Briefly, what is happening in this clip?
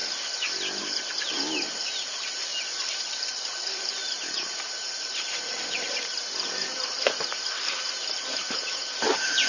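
Insect chorus.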